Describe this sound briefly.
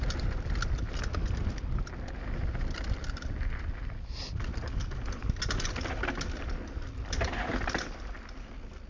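Cannondale Claymore mountain bike descending a dirt downhill trail at speed, heard from a GoPro mounted on the bike: a steady low rumble of wind on the microphone, tyres running over dirt, and a rapid rattle and clatter of the bike over bumps.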